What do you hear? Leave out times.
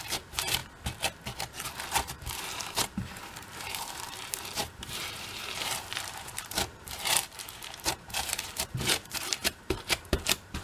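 Crunchy slime loaded with Bingsu beads being kneaded and squeezed by hand.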